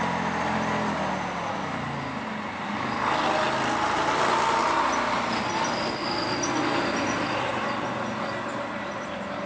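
Vintage half-cab double-decker bus driving past: its engine grows louder as it approaches, is loudest as it passes about three and a half to five and a half seconds in, then fades as it pulls away.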